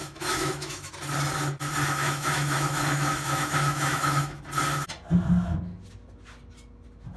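Electric hoist motor running with a steady hum and whine while lowering the bandsaw on its chain, cutting out briefly a few times and stopping about five seconds in, followed by a short low knock.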